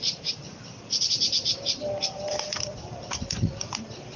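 Rhythmic chirping call of a small animal, high-pitched pulses about seven a second, in two bursts in the first half. A few sharp clicks follow in the second half.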